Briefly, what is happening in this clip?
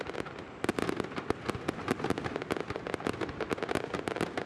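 Aerial fireworks display: a continuous, dense barrage of rapid bangs and crackling from shells bursting, with no pause.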